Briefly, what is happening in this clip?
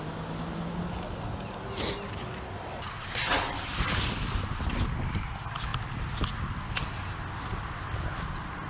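Steady low rumble of road traffic passing over a concrete bridge overhead.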